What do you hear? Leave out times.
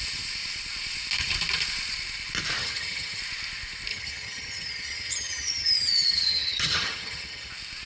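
Fireworks in a bonfire effigy going off.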